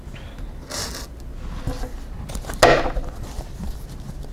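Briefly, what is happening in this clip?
Tarot cards being drawn and laid on a table.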